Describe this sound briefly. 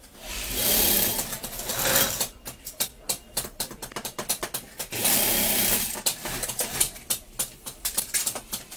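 Sewing machine stitching surgical masks, a fast steady ticking of the needle.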